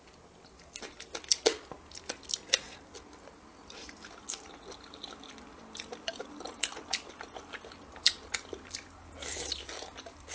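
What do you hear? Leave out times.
Close-miked eating: a person slurping rice noodles and chewing braised pork, a steady run of short wet clicks and smacks.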